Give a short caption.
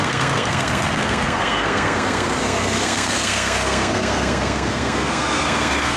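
Busy street traffic: motorbikes, auto-rickshaws and cars running past in a steady noise, with a few short high tones here and there.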